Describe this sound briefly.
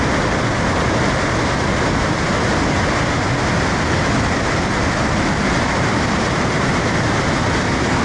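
A jungle river in sudden flash flood, fast brown floodwater rushing and churning over boulders in a loud, unbroken rush of water.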